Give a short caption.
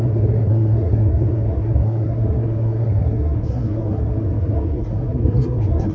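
Concrete mixer truck's diesel engine running with a steady low rumble, its pitch drifting slightly up and down, with a few light clicks scattered through.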